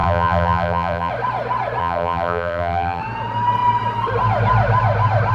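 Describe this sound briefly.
Several vintage police car sirens sounding together. Wailing sirens wind up, peak and slowly glide down, while fast yelping sirens run in bursts between them, over a steady low rumble.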